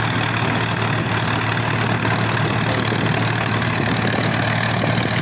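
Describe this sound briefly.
P-51 Mustang's Packard Merlin V-12 idling steadily on the ground with its cowling panels open, the propeller turning. A few brief louder swells come and go.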